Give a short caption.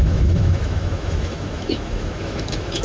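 Close-miked chewing and biting of a soft hamburger, with many short wet mouth clicks and smacks at irregular intervals.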